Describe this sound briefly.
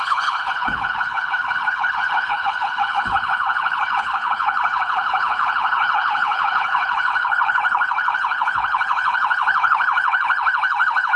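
Police siren yelping.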